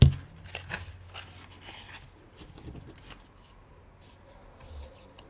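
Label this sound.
card handling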